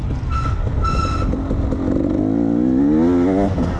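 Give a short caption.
Dirt bike engine revving up and down again and again as it accelerates and shifts gears along a dirt track, over a steady low rumble.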